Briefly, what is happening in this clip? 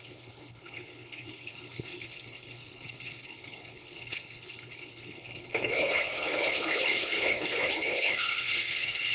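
Butter and oil sizzling and bubbling as the butter melts and foams in a steel pot. It thins for a while.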